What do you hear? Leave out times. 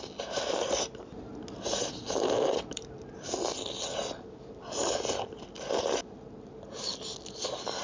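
Close-miked eating of crab noodle soup (bún riêu cua).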